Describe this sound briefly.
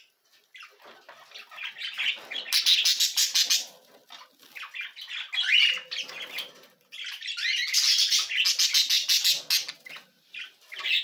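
Budgerigars chattering and squawking: an almost unbroken run of short chirps and warbles.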